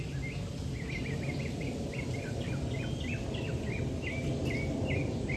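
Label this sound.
birds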